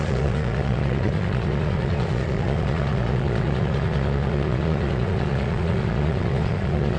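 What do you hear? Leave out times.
Old Frick sawmill running steadily between cuts: the constant drone of its power unit and spinning circular blade, with a strong steady hum.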